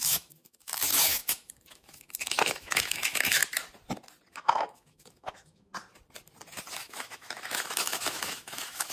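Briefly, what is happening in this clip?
Plastic packaging of a Miniverse capsule ball being unwrapped: the label wrap peeled and torn off and a small plastic wrapper torn open and crinkled, in repeated irregular bursts of tearing and rustling.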